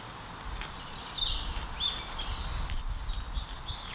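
Gusty low rumble of wind on the microphone, with a few short high chirps around the middle and light clicks as a knife slits open a rainbow trout's belly.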